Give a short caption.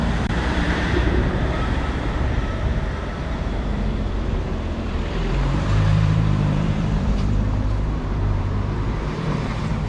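City street traffic: several cars passing one after another.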